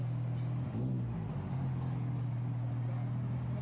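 A steady low hum that keeps an even pitch throughout, over a faint wash of background noise.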